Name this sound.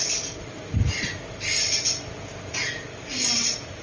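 leaves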